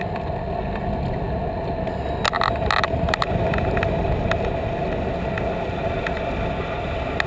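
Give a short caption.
Bicycle ride recorded on a GoPro: a steady rumble of the tyres rolling over paving stones.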